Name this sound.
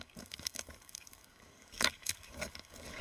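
scuba bubbles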